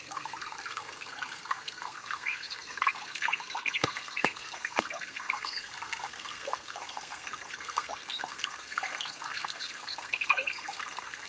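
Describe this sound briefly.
A small stream trickling steadily, with birds chirping now and then. Over it come many sharp, irregular knocks and taps as bamboo poles are worked with a hand tool.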